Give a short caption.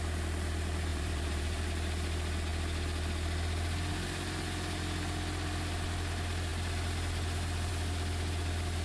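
Water spraying from a rotating irrigation boom, an even hiss, over a loud steady low drone with a few steady hum tones, mixed with wind noise.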